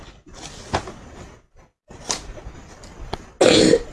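A single loud cough about three and a half seconds in. Around it, a few light clicks of plastic building bricks being handled.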